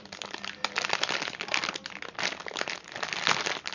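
Clear plastic bag crinkling as hands grip and turn the squishy toys inside it: a run of irregular crackles.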